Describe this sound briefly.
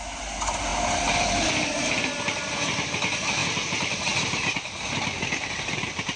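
An express train hauled by a WAP-7 electric locomotive passing close at speed, its ICF coaches' wheels making a rapid, continuous clickety-clack over the rail joints.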